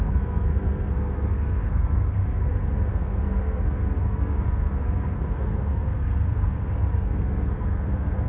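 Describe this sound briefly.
Car interior at highway speed: a steady, low road-and-engine rumble in the cabin, with a faint steady hum above it.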